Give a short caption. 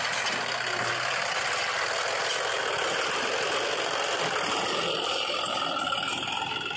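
Diesel engines of a JCB 3DX backhoe loader and a Swaraj 744 FE tractor running steadily.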